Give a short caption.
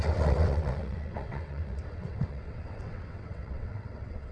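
Freight train of VTG Uacs silo wagons rolling past, the wheels clicking over the rail joints with a low rumble.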